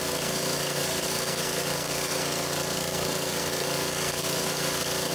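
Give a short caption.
Pressure washer running steadily.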